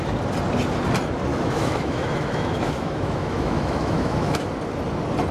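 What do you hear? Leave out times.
A freight train of empty wagons and its electric locomotive passing at close range, a steady rumble of wheels on rail with sharp clicks as the wheels cross rail joints.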